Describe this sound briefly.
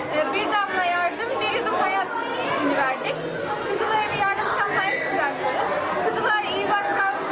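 Many children chattering at once in a large room, with a girl's voice speaking close by over the hubbub.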